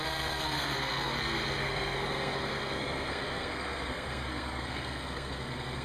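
Engine of a radio-controlled model airplane, an OS .55, idling steadily on the ground at an even pitch.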